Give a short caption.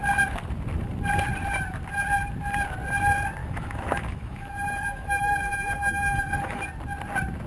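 Mountain bike riding over a rough, rocky trail: steady rumble and wind on the action camera, with a high squeal at one steady pitch that cuts in and out again and again.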